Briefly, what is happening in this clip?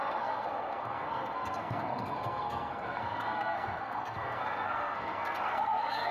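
Basketball game in a large gym: a steady din of crowd voices and shouts, with the ball bouncing on the hardwood court now and then.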